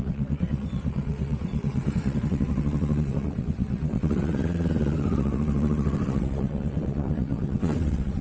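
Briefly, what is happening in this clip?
Kawasaki Ninja 650R's parallel-twin engine running steadily at low revs as the bike creeps along at walking pace, with a few short knocks.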